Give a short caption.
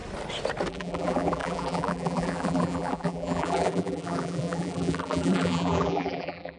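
Skateboard rolling on pavement: a steady rumble of the wheels.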